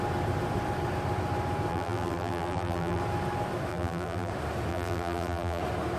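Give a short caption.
Engine of a cross-river ferry boat running steadily under way, a constant hum over a wide rushing noise. It dips briefly.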